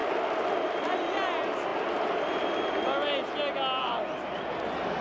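Football stadium crowd: thousands of voices chanting and shouting in a dense, continuous din. A few louder individual voices nearby stand out from the mass about halfway through.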